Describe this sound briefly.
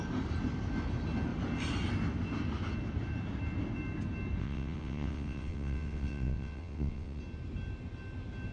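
BNSF freight train of lumber-loaded flatcars rolling past at a grade crossing: a steady rumble of wheels on rail.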